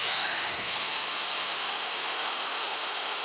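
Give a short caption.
Festool Domino joiner running steadily while cutting mortises in the edge of a board, a steady motor tone with a high whine.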